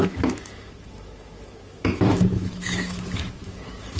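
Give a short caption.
Cordless drill-driver running in about six short bursts, each rising in pitch and dropping back, as it backs screws out of an impact driver's plastic housing.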